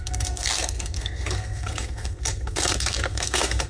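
Pokémon booster pack's foil wrapper crinkling and tearing as it is opened, with a run of irregular sharp crackles that come in several louder clusters, and the cards being pulled out and handled.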